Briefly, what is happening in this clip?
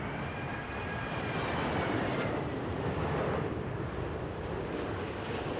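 Airbus A380's four Rolls-Royce Trent 970 turbofans on landing approach, passing low overhead.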